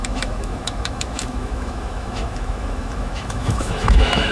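Small plastic buttons on an Aspire Nautilus Prime X pod mod being clicked: about eight quick clicks in the first second and a half, then a few more. A dull knock from handling the device comes near the end.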